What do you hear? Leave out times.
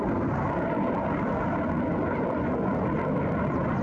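JF-17 Thunder fighter's single RD-93 turbofan engine, a loud continuous jet noise as the aircraft flies overhead, with a sweeping, phasing rush as it passes.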